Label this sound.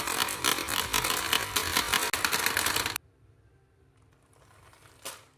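marbles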